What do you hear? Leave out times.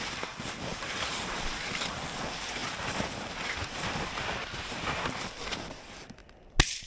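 Skis sliding over snow with wind on the microphone.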